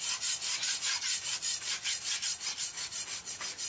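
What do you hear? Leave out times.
Machete blade being sharpened by hand on a flat whetstone.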